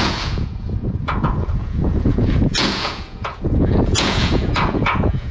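Sharp metal bangs at irregular intervals, about half a dozen, over a steady low rumble: heavy blows on the steel of a truck chassis frame during repair work.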